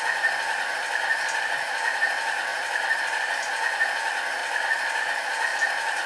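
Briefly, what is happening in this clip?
Sound decoder in an HO-scale model of a GE AC4400CW diesel playing a steady locomotive engine sound through its small cell-phone speakers, wired in series. The sound is thin, with no bass, and runs without a break, with a few faint ticks over it.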